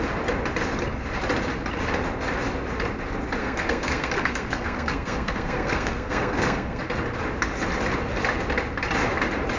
Seraing, Belgique - Rain
In the abandoned coke plant, rain is falling on a huge metal plate, it's windy and very bad weather. Drops falling from the top of the silo are large.